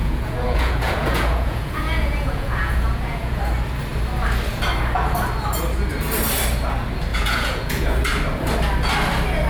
Beitou - In the restaurant
Noisy restaurant, Sony PCM D50, Binaural recordings